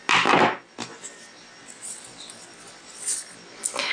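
Scissors set down on a table with a brief clatter about half a second in, followed by faint rustling of yarn and a steel crochet hook being handled.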